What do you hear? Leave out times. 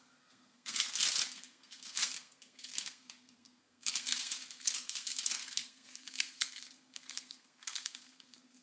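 Plastic crispbread bag crinkling as it is handled, in three long bursts of crackling.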